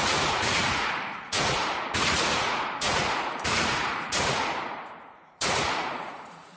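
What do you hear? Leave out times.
Ruger SR9 9 mm semi-automatic pistol firing about thirty shots, each ringing off the walls of an indoor range.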